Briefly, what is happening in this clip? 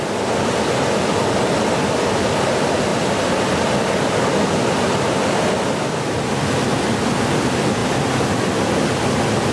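Mountain stream rushing over boulders and small cascades.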